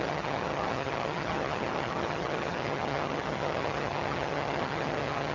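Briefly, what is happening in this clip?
Rocky stream rushing over small cascades and rapids: a steady, even rush of water with no breaks or changes.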